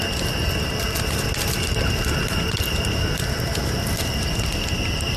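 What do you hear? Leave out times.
Wood campfire crackling, with scattered sharp pops and snaps over a quiet steady background and a faint steady high tone.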